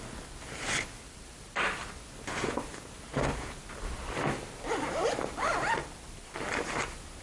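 Zippers on an Osprey travel backpack being pulled in short, quick runs, about seven over several seconds, the sharpest about two seconds in. Nylon fabric rustles between the pulls as the compartments are opened and rummaged through.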